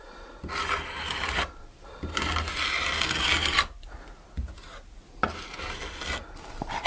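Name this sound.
spatula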